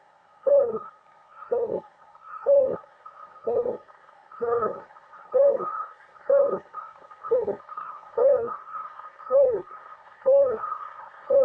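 Mourning dove cooing: an even series of short, low coos, each rising and falling slightly in pitch, repeating about once a second.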